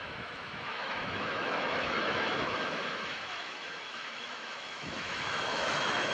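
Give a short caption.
Boeing 737-200 on final approach with its gear down, its Pratt & Whitney JT8D low-bypass turbofans giving a steady jet noise with a faint high whine.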